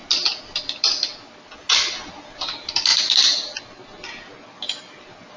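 Computer keyboard typing: quick clusters of keystrokes as a number is entered, then a few scattered faint clicks near the end.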